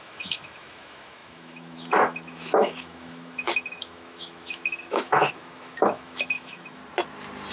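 A large kitchen knife chopping soft wild mushrooms on a wooden cutting board: about eight sharp chops at irregular intervals, starting about one and a half seconds in.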